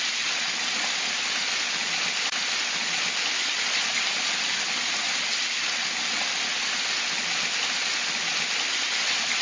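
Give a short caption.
Water streaming and splashing down a surface in many thin falls, a steady even rush with no let-up.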